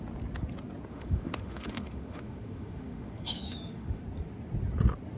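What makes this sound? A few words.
gull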